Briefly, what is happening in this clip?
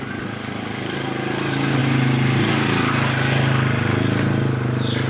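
A small engine running steadily.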